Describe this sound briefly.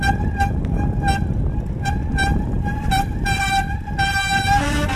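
Mountain bike disc brake squealing under pressure while riding.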